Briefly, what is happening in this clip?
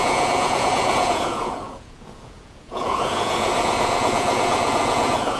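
Heavy-duty upholstery sewing machine stitching pleat lines into a vinyl seat panel.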